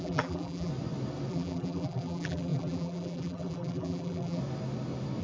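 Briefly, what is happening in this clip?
Steady low machine hum of laboratory equipment running, with a few faint clicks scattered through it.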